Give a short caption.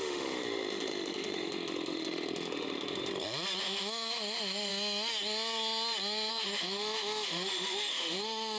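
Husqvarna 395XP two-stroke chainsaw bucking rubberwood logs. The engine drops back.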